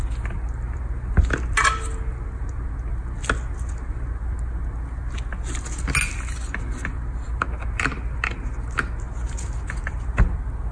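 Scattered sharp metallic clicks and taps as channel-lock pliers work against the clutch hub nut's lock washer, bending up its restraining tabs, with the loudest click about six seconds in.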